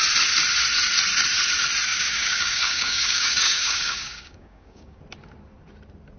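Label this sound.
toy motor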